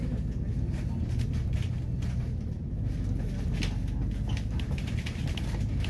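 A moving double-decker bus heard from inside the cabin: a steady low engine and road rumble, with frequent light rattling clicks from the bus interior.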